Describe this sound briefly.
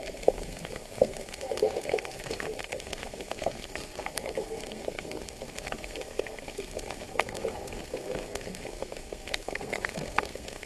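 Muffled underwater water noise heard through an action camera's waterproof housing.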